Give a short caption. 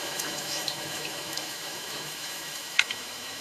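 Chicken wings lowered into a steel pot of hot broth with a few small soft splashes.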